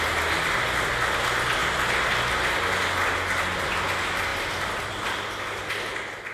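Wedding guests applauding steadily, the clapping thinning out near the end.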